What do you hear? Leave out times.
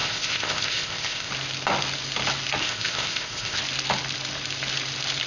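Eggs and boiled potato cubes sizzling in a frying pan while a wooden spatula stirs and scrapes them, with sharp taps of the spatula against the pan.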